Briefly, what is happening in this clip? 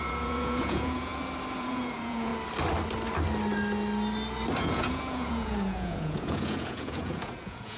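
Rear-loader garbage truck's engine revved up to run the hydraulics while a wheeled trash cart is lifted and dumped on the cart tipper. There are several loud clanks and bangs as the cart hits the tipper and the hopper.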